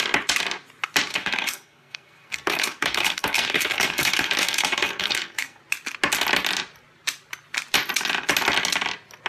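Brass rifle cartridges being pushed one by one out of an AR-15 magazine with the Strip Lula loader's unloading tab. Each one clicks free of the feed lips under spring tension and clinks onto a wooden tabletop. The clicks come in quick runs with short pauses between.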